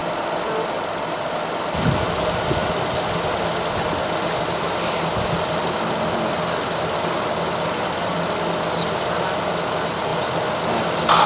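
A vehicle engine idling steadily at low level on a quiet street. Just before the end a much louder vehicle sound starts suddenly as an ambulance drives up.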